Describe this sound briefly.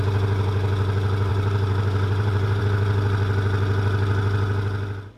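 A Koenigsegg Agera's twin-turbo V8 catches with a flare and settles into a loud, steady idle.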